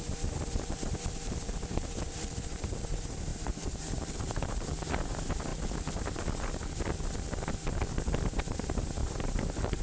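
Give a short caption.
An 8 hp outboard motor on a small Gheenoe canoe-style boat running at a steady cruising speed.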